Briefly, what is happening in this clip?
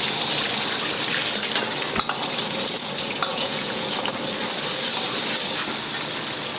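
Dumplings deep-frying in hot oil in a wok, a steady sizzle with small crackles.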